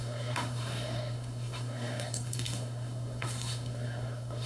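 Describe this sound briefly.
Thick slime being handled on a countertop: scattered short wet squelches and clicks.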